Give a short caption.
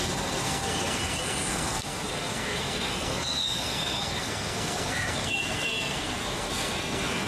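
Steady road-traffic noise with repeated vehicle horn toots and the voices of people talking in the background.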